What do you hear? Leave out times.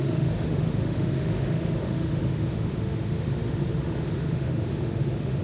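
Steady low rumble of an engine running at an even speed.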